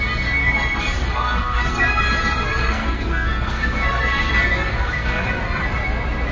Qingdao E. Rd., Taipei City - Protest
Walking through the site in protest, People and students occupied the Legislature
Binaural recordings